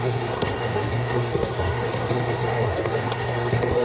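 Electric stand mixer running at a steady speed, its flat beater churning flour and cocoa powder into soft cookie dough in a steel bowl: a constant motor hum with a few faint ticks.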